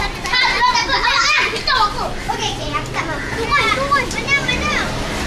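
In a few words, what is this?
children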